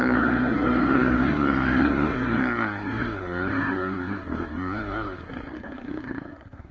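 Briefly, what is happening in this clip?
Honda XR250 Tornado trail bike's single-cylinder four-stroke engine, bored out with a 280 cc kit and fitted with an aftermarket ProTork Powercore exhaust, revving up and down under load.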